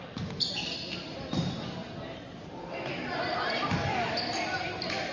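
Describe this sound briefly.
Basketball bouncing on a hardwood gym floor during play, a few sharp knocks among the game noise, with spectators' voices echoing through the large gym.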